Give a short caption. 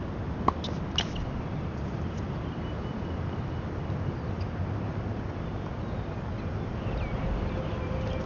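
Tennis ball struck by rackets and bouncing on a hard court: sharp pops spread irregularly through rallies.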